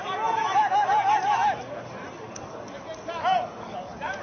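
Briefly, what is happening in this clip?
Rugby players and sideline spectators shouting and calling over an open field, the words not clear.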